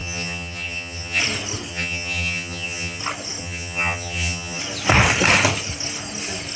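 Dawn village ambience: scattered short bird chirps that fall in pitch, over a steady high insect drone. A brief loud noise a little past the halfway point stands out above everything else.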